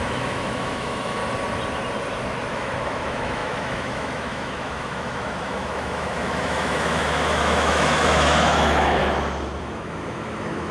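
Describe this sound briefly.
Intercity buses passing on a highway: engine running and tyre noise swelling as each bus approaches and passes.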